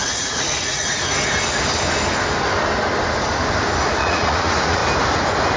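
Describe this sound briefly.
Freight train of autorack cars rolling past close by: the steady rumble and clatter of steel wheels on rail.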